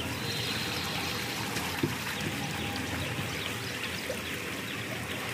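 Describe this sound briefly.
Wooden rolling pin rolling out wheat-flour puri dough on a wooden board: a faint steady rolling rumble with a few soft knocks of the pin on the board.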